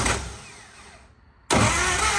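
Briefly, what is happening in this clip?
1936 Ford flathead V8 cranked on its starter in three bursts.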